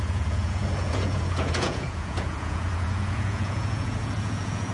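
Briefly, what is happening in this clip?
A heavy truck crane's engine running with a steady low drone.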